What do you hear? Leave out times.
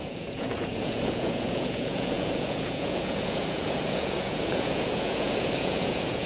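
Motorcycle engine running at low speed on a gravel climb, its note rising and falling with the throttle.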